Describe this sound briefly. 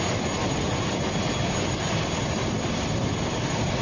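ATR 72 turboprop's engine running steadily on the ground: a constant turbine whine with thin high tones over a broad, even rush.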